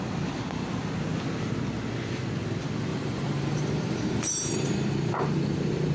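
Steel hand tools clink once sharply against each other on a concrete floor, with a brief metallic ring, and a duller knock follows about a second later. Under it runs a steady low engine-like hum.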